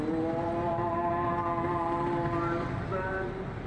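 A voice holding one long drawn-out note for nearly three seconds, then a shorter phrase about three seconds in, over a steady low roar of street noise.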